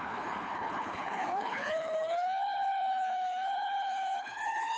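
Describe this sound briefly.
Fire engine siren.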